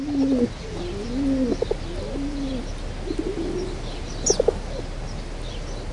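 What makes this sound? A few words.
pigeon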